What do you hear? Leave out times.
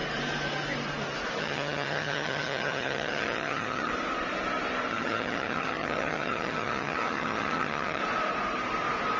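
Mitsubishi Fuso dump trucks' diesel engines running steadily.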